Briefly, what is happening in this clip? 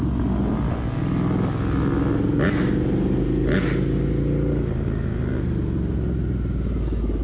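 Dirt bike engine running at speed, its pitch rising and falling again and again as the rider accelerates, shifts and backs off the throttle.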